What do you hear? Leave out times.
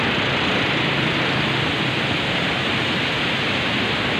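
Floodwater rushing through the open gates of a river barrage: a loud, steady rush of churning water.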